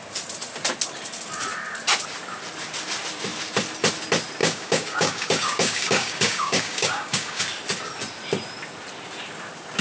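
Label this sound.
winnowing tray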